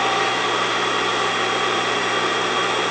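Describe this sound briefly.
Industrial straight-stitch sewing machine's motor running steadily with a constant hum while the needle is not stitching.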